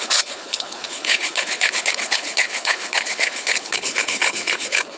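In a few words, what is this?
saw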